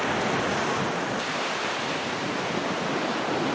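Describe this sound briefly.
Ocean surf washing onto a beach, mixed with wind.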